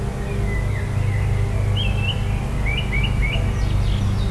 4901, Lithuania, in the tube
some tube blocking the path to the wood. I had only iOgone and Sennheiser Ambeo headset with me, so I placed ambeo mics inside the tube to reveal inner resonances